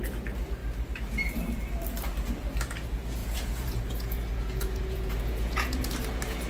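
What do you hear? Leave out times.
Mice scrabbling about on the bottom of a plastic bucket, their claws making light, irregular clicking and scratching, with a few brief high chirps. A steady low hum runs underneath.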